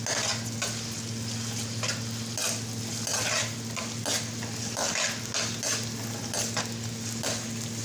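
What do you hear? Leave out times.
Sliced onions and garlic sizzling as they sauté in a frying pan, over a steady low hum.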